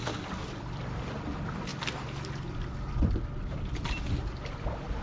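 Boat noise at sea: a steady low hum with water and wind sounds and scattered small knocks, and a heavier thump about two and a half seconds in.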